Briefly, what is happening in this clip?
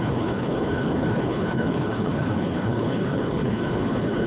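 Cabin noise inside a Boeing 737-700 on approach: the steady rush of airflow and the hum of its CFM56-7 turbofan engines.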